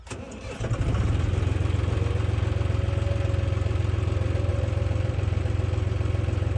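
Tractor diesel engine starting with a sudden jolt less than a second in, then running steady and loud.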